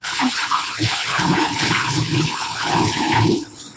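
Water running from a kitchen tap into a stainless-steel sink, a steady rush that stops shortly before the end.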